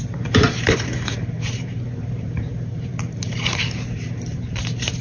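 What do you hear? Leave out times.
Double-sided adhesive tape (Tear & Tape) being torn by hand and pressed onto cardstock: faint, scattered tearing and crinkling.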